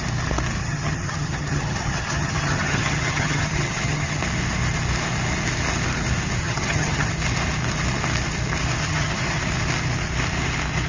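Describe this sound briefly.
Wire sparklers burning with a faint fizzing crackle and scattered ticks.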